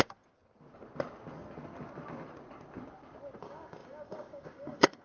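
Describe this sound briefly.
Paintball marker shots.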